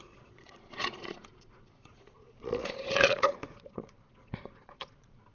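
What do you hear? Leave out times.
A person drinking orange juice close to a webcam microphone.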